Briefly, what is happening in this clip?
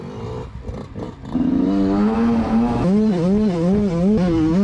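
Dirt bike engine heard from an onboard camera as the bike is ridden on a dirt track.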